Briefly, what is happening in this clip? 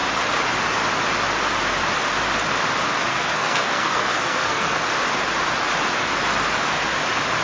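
Heavy rain falling steadily.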